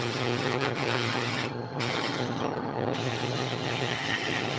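Drill press driving a hole saw through a metal plate: a steady motor hum under a continuous grinding rasp of the saw teeth in the metal. The rasp thins out briefly twice in the middle.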